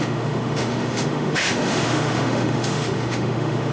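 Homemade servo-driven CNC router working as a pen plotter, running on a KSI Labs Centipede servo system with Adept linear slides: a steady low hum with short scratchy sweeps as the axes move the pen over the paper, the loudest about one and a half seconds in.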